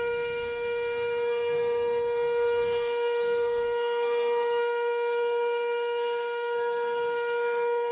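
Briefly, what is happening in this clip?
Sentry 10V electromechanical outdoor warning siren sounding its weekly test: having wound up to full speed, it holds one steady, loud tone with slight swells in level.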